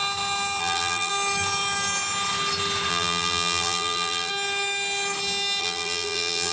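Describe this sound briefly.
CNC router spindle running at a constant high speed with a steady high whine while its carving bit engraves a wooden cylinder turning on a rotary axis, a rough cutting hiss under the whine.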